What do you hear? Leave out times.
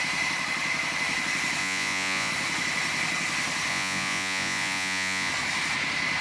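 Large vertical sawmill band saw running steadily while its blade rips lengthwise through a log, a steady high-pitched whine over the drone of the machine.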